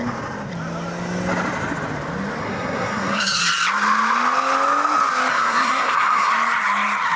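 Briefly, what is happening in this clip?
Nissan R32 Skyline driven hard around an autocross course.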